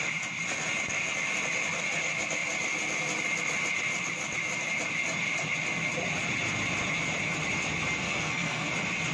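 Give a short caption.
Large band saw cutting through a thick wooden plank, its blade running with a loud, steady high-pitched hiss.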